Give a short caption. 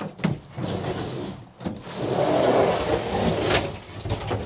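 Kitchen cabinet being shoved and slid into a pickup truck bed: rough scraping in surges, with several sharp knocks.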